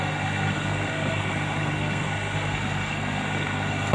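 Steady low background hum with no speech, and a single sharp click about four seconds in.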